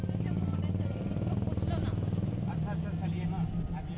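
Steady low rumble of a moving rickshaw ride along a town street, heard from the passenger seat, with faint voices behind it.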